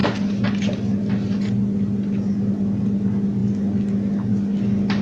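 A spatula spreading thick melted chocolate glaze over pancakes: a few soft scrapes and smears, mostly in the first two seconds and once more near the end, over a steady low hum.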